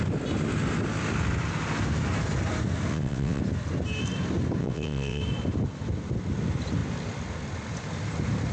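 Street traffic heard from a moving rider, with engines rumbling and wind rushing over the microphone. A few brief high-pitched tones sound about three and a half to five and a half seconds in.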